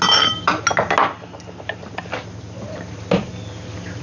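A metal spoon clinking against dishes while serving raspberry sauce: a ringing clink right at the start, a few quick clicks over the next second, then a single sharp click a little past three seconds in.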